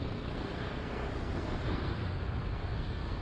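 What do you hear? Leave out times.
KTM 690's single-cylinder engine running steadily as the motorcycle is ridden.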